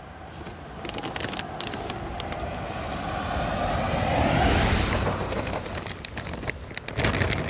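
A vehicle passing on a wet gravel road, its noise swelling to a peak about halfway through and then fading. Footsteps crunch on the gravel throughout, loudest near the end.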